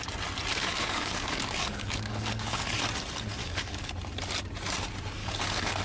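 Takeout bag and paper wrapping crinkling and rustling as a sushi burrito is unwrapped and handled, in many small irregular crackles.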